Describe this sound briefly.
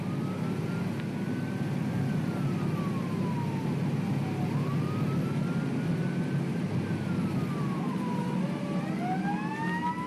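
Fire engine siren wailing in slow rises and falls over loud engine and road rumble, heard from inside the truck's cab.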